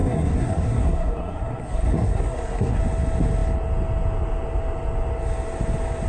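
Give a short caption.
Wind rumbling on the microphone under a steady high hum.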